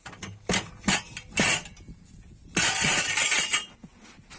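Steel motorcycle exhaust header pipes knocking and clinking against wooden boards, shaking loose carbon deposits: a few sharp knocks about a second in, then a loud rattling clatter lasting about a second near the three-second mark.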